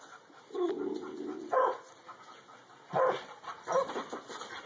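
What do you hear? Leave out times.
Alaskan Malamutes barking during a play-fight between a puppy and an adult.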